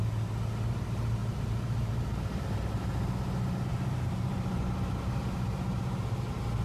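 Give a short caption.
Piper PA-28's single piston engine and propeller droning steadily, heard inside the cockpit on final approach with power reduced for landing.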